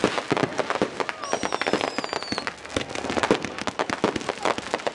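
Many consumer fireworks going off at once: a dense, irregular run of sharp pops and bangs, with a whistling firework's whistle falling in pitch for about a second, one and a half seconds in.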